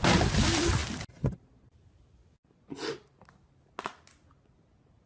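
A person landing hard on backyard ground: a loud, rough crash about a second long just after the start. Two faint, brief sounds follow around three and four seconds in.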